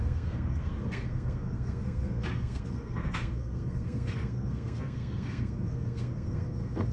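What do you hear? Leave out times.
Steady low rumbling hum.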